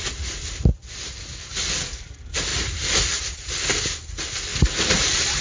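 Rustling and crinkling with four dull thumps, the loudest about half a second in.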